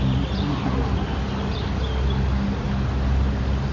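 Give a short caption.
Small birds chirping in short, scattered calls over a steady low rumble of rushing river water.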